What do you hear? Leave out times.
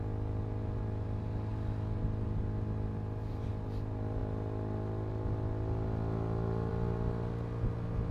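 Suzuki GSX-R150 single-cylinder engine pulling steadily in gear, its pitch rising slowly as the bike gathers speed, over a steady low rumble.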